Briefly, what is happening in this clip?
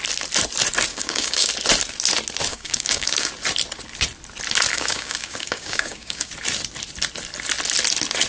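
Clear slime loaded with yellow foam beads being squeezed and stretched by hand, giving a continuous irregular crackling and crunching made of many small pops.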